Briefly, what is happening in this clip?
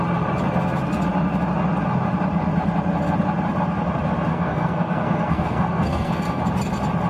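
Volvo B9TL double-decker bus's six-cylinder diesel engine running under way, heard from inside the bus.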